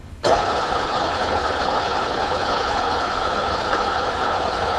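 Milling machine's spindle motor switched on about half a second in, then running steadily with a hum and light whine, set to a reduced speed for tapping.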